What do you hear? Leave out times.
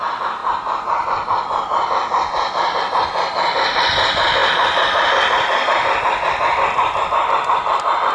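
Garden-railway model freight train, a steam locomotive hauling hopper wagons on transporter wagons, rolling past with a fast, even clatter of wheels on the track.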